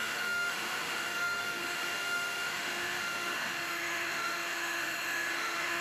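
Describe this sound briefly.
Radio-control model plane's motor and propeller running at a steady pitch, recorded by a camera mounted on the airframe, with wind rushing over the microphone.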